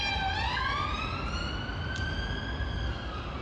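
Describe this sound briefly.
Emergency vehicle siren wailing.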